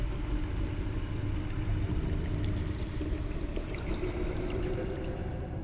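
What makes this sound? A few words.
running water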